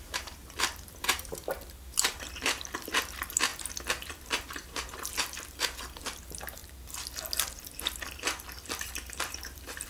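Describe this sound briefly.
Close-miked wet chewing and slurping of cold wheat noodles in broth (Busan milmyeon): a continuous run of small wet mouth clicks.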